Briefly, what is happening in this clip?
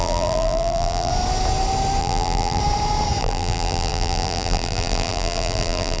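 GoPed PPV electric scooter's Torkinator motor whining under way.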